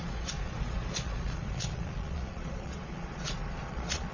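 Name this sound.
lighter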